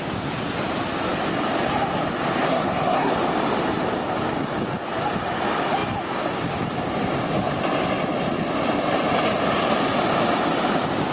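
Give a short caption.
Ocean waves and surf washing steadily, with wind buffeting the microphone.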